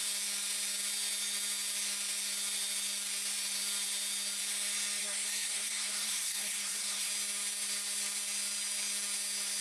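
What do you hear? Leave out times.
Random orbital sander running steadily with a wooden piece pressed against its pad, giving a constant motor hum under a bright sanding hiss.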